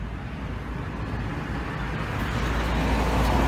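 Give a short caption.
Motor vehicle passing.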